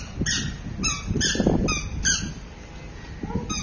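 Squeaker shoes on a toddler chirping with each step, about two short high squeaks a second, pausing briefly before one more near the end.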